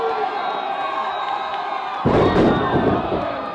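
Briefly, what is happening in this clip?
Wrestling crowd cheering and shouting.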